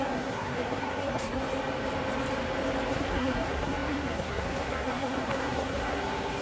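A steady droning hum with a few held tones, over which a metal spatula and skewer lightly tap and scrape on a large flat iron griddle while a flatbread is folded.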